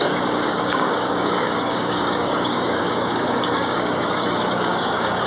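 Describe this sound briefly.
Aquarium filter pump running, with a steady rush of moving water over a faint constant motor hum.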